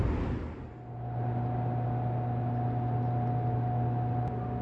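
A steady machine hum with a constant mid-pitched tone over a low drone, starting abruptly about a second in after a short stretch of clattering background, with one faint tick near the end.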